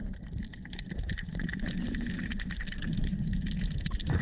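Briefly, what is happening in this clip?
Underwater noise picked up by an action camera in its waterproof housing as a spearfisher swims: a steady low rumble of moving water with uneven gurgling surges, and a faint steady whine above it.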